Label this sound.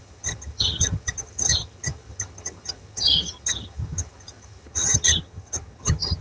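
clicks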